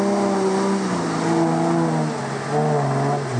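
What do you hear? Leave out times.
Toyota Land Cruiser 80 series engine revving hard under load on a steep, slick clay hill climb.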